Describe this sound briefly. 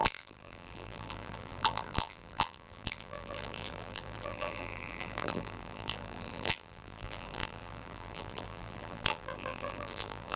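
Small screwdriver clicking and scraping on the metal star-shaped retaining clip inside a hydroboost brake booster's input bore as the clip is bent and pried out: irregular light metallic clicks, over a steady low hum.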